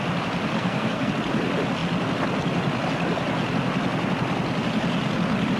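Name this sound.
outboard motor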